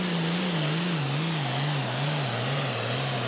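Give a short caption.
Turbocharged diesel engine of an International 1066 super farm pulling tractor under full load dragging a pulling sled.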